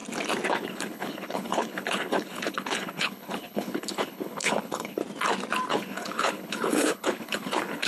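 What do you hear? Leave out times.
Close-miked mouth sounds of eating spicy fried rice with raw bird's eye chilies by hand: wet chewing with irregular crisp crunches, a few of them louder, scattered through.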